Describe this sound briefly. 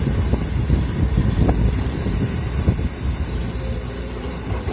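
Komatsu PC200 hydraulic excavator's diesel engine running steadily while the machine digs and swings its arm.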